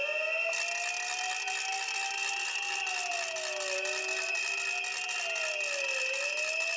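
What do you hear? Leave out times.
Wailing siren.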